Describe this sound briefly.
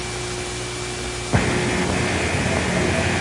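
Hiss and steady hum of an old film soundtrack.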